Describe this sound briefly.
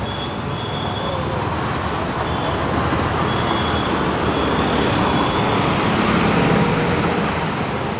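Steady city road traffic.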